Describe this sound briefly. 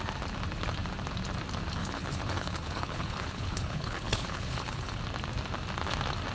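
Steady rain falling, a dense hiss with many sharp drop impacts.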